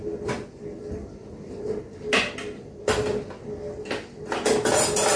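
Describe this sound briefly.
Metal cutlery and kitchen utensils clinking and clattering in a drawer's plastic cutlery tray as they are picked up and moved around.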